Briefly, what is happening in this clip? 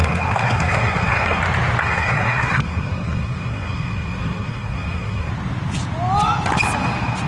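Tennis ball on a hard court.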